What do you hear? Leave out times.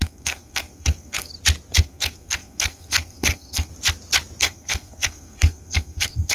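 Wooden pestle pounding fresh red and green chillies and garlic in a mortar.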